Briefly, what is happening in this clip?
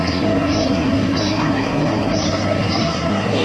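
JUKI industrial sewing machine running as a short edge seam is stitched: a steady motor hum.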